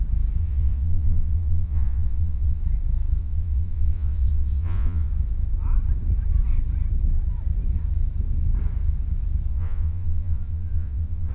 Huangpu River, Shanghai - On the Bank of the river
Sitting on the Bank of the river, The cleaning staff is the rest of the conversation sound, The river running through many ships, Binaural recording, Zoom H6+ Soundman OKM II